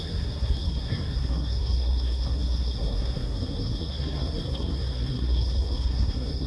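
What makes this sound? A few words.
insects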